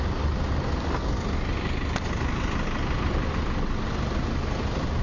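Tow truck's engine running close by with a steady low rumble, over street traffic noise, with one sharp click about one and a half seconds in.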